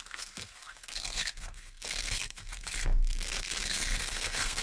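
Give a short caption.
Circular Velcro patches being peeled off a Velcro board one after another: repeated crunchy ripping tears.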